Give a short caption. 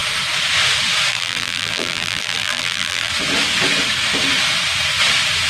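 Rice frying in a wok with ground spice paste, sizzling steadily as a wooden spatula stirs and scrapes it, with a few light taps of the spatula against the pan.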